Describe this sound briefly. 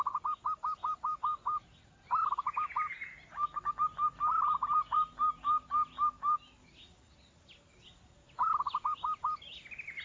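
Zebra doves (perkutut) calling back and forth.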